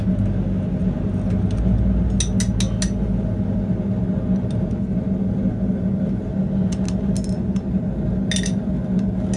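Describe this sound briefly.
Light metallic clinks and taps of steel tongs and a bending bar against a hot iron bar being wrapped into a coil on an anvil, scattered irregularly, over a steady low hum.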